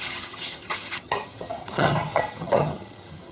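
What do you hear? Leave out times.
Irregular metallic clinks, knocks and scraping as steel pieces and metal chips are handled and moved about; no machine is running.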